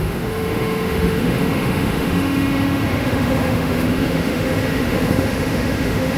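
Steady machine hum and whir of a powered-up DMG MORI NLX2000SY CNC turning center, with a few faint steady tones that come and go.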